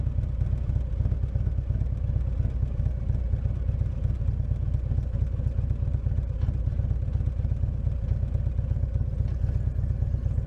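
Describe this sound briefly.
Motorcycle engine running as the bike rides along a road at a steady pace.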